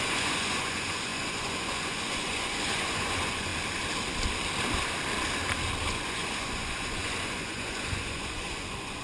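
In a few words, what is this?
rapids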